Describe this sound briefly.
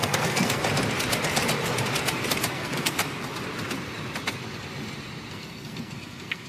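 Carriages of a miniature railway train rattling past, their wheels clicking rapidly over the rail joints, with the clicks thinning out and the sound fading steadily as the train runs away.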